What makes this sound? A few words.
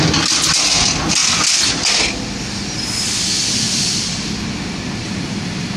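book case machine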